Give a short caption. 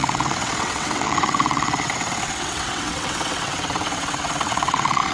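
Milwaukee Sawzall reciprocating saw cutting through a fallen tree limb, the blade running steadily through the wood.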